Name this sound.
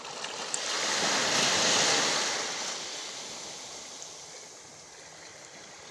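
sea waves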